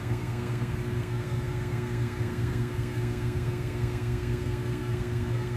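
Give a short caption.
Steady low mechanical hum, like a household fan or appliance running, unchanging throughout.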